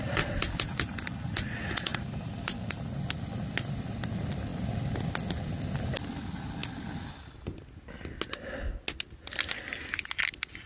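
Backpacking canister gas stove running under a lidded pot with a steady low rushing sound, scattered sharp ticks over it, until it drops away about two-thirds of the way in. Near the end, quieter clicks and the crinkle of a paper drink packet being handled.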